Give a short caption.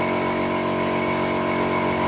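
Foxcot FL-24 2 HP air compressor running steadily: an even motor hum with steady tones over a hiss, loud enough to read 87 dB on a sound level meter held close by.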